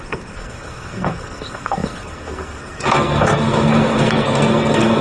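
A few light clicks, then about three seconds in a Singer electric sewing machine starts running at a steady speed, stitching around the edges of a fabric label.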